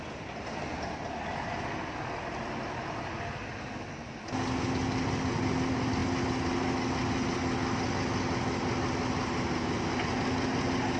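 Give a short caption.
Heavy construction machinery's diesel engine running steadily.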